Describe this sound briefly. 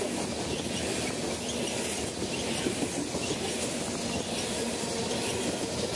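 Coal train's freight cars rolling past close by: a steady rumble of steel wheels on rail with a rhythmic clickety-clack as the wheel sets cross rail joints, swelling louder a few times as trucks pass.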